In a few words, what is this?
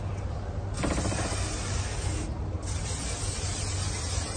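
spray can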